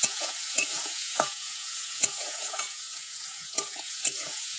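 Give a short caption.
Sliced onions sizzling in hot oil in a kadai, being fried to brown.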